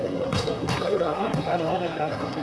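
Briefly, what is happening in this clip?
Voices of players and onlookers talking and calling out around an outdoor volleyball court, with a few sharp smacks of the volleyball being struck during a rally.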